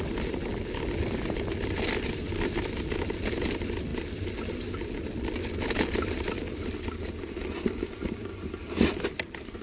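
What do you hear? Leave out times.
Ride noise from a bicycle-mounted camera: steady wind rumble on the microphone and tyre noise on a wet path strewn with fallen leaves, with a few sharp knocks from bumps.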